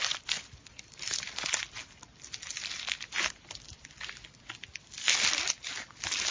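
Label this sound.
slime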